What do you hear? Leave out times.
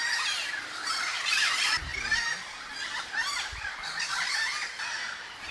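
A chorus of wild birds chirping and calling, many short rising and falling calls overlapping.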